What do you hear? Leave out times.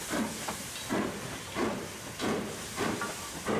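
Steam locomotive pulling away with a goods train.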